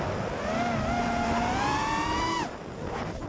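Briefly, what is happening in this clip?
FPV quadcopter's electric motors and propellers whining, the pitch rising and falling constantly with the throttle, heard from the quad's onboard camera.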